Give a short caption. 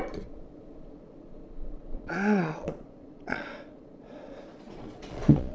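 A man gasping and groaning.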